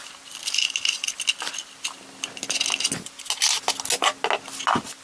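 Hands handling a 3D-printed plastic boat hull: scattered light clicks, taps and brief scratchy rubs of fingers and plastic, over a faint steady hum.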